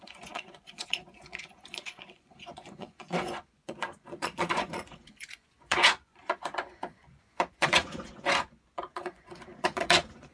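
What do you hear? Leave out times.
A steel bolt worked by hand and with an Allen key through painted bolt holes to ream them clear.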